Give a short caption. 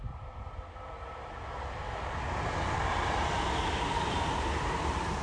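Tokyo Metro 7000-series electric commuter train passing close at speed.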